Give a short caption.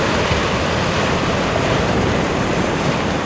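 Ocean surf: waves washing onto a shore.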